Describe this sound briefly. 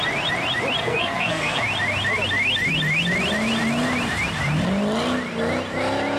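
Rally car engines revving hard as the cars race past one after another on a stage. Their pitch climbs and drops with each gear change and lift-off.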